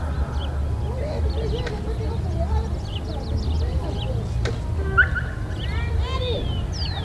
Pachacutec - Pachacutec Shanty Town, Peru
Pachacutec Shanty Town, Early Morning Ambience. World Listening Day. WLD.
26 May 2010, 06:00